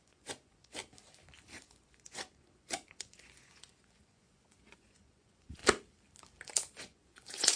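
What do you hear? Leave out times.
Glossy slime being stretched, folded and pressed by hand, making irregular wet clicks and pops.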